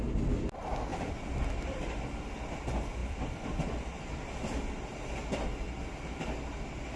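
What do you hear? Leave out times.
Running noise inside a passenger train coach at speed: a steady rumble of wheels on the rails with clickety-clack.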